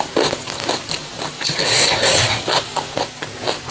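A person chewing a mouthful of raw lalapan, the raw greens and young jengkol eaten Sundanese-style, with irregular crisp crunches.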